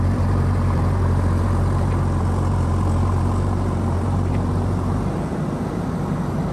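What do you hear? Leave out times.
JCB backhoe loader's diesel engine running steadily with a low hum.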